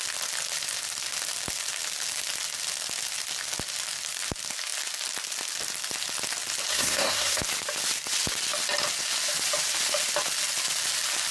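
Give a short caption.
Fried rice with sausage and egg sizzling in oil in a frying pan, stirred and turned with a wooden spatula that clicks and scrapes against the pan now and then. The rice is being fried dry so the grains come apart.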